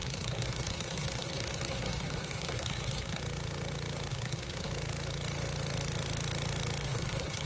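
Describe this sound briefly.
Gas snow blower engine running steadily at a constant speed, with a thin steady whine above it, as the machine is pushed through snow.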